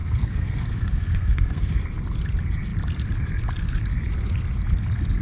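Steady low rumble of wind on the microphone, with faint scattered ticks from a spinning reel retrieving a topwater lure.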